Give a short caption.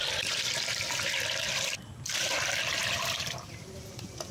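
Water poured from a plastic mug into an aluminium pot of rice grains, splashing onto the rice in two pours.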